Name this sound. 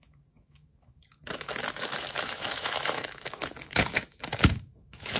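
plastic wrapper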